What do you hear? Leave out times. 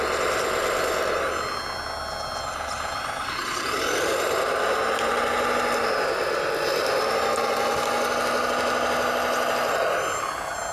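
Radio-controlled model CAT 963B track loader working dirt.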